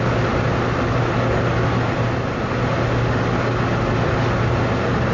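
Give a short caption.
Steady room tone: an even hiss with a faint low hum underneath.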